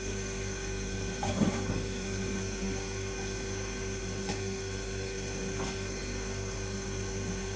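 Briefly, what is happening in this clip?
Ice maker running: a steady electrical hum with a low drone, broken by a few light clicks and taps.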